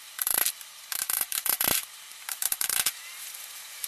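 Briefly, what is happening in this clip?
Claw hammer driving staples through welded wire mesh into a wooden door frame.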